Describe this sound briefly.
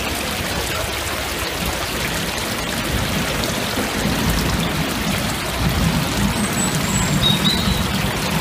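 Shallow stream running over a low weir: steady babbling flow of water.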